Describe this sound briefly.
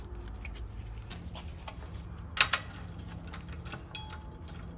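Metal clicks and clinks of a socket wrench loosening and unscrewing the spark plug from a small Briggs & Stratton engine's cylinder head.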